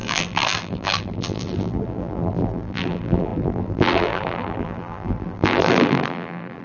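Ruger Precision Rifle in .300 Win Mag with a muzzle brake firing: two loud shots about two seconds apart, each trailing off in a long echo, with a fainter shot a second before them. Quick runs of sharp clicks come near the start and near the end.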